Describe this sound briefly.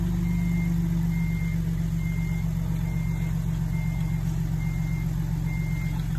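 Heavy earthmoving machine's diesel engine running loud and steady, with a reversing alarm beeping at an even pace.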